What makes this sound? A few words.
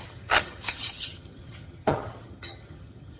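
pepper mill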